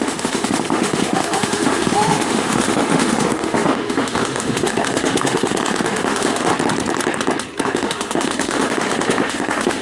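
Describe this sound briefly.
Several paintball markers firing rapid streams of shots, a dense, continuous crackle.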